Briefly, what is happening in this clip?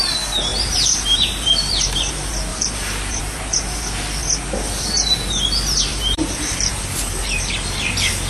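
Outdoor ambience of many short bird chirps and calls with insects, over a low steady rumble.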